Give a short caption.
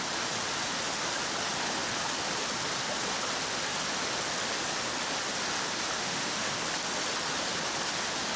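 Steady rush of a rocky river and its cascades.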